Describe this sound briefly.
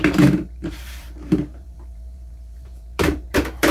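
Clear plastic storage tub (a monotub) being handled and set down on a steel counter.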